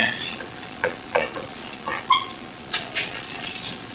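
A dry-erase marker squeaking in a few short strokes on a whiteboard, each lasting well under half a second, after a brief voiced sound right at the start.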